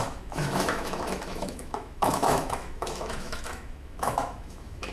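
A handful of small electric motors being dropped back into a storage box, clinking and clattering against one another in several bursts, the loudest about two and a half seconds in.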